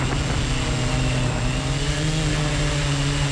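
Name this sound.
drone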